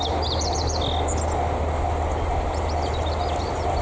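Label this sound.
bird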